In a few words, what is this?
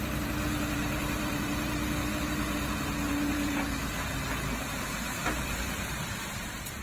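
diesel engine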